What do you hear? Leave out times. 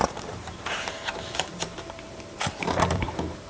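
Paper rustling as a picture book's page is turned and handled, a few soft swishes among faint handling noise.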